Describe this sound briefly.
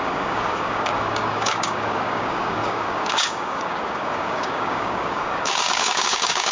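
WE MP5 SD6 gas blowback airsoft submachine gun fired on full auto without BBs.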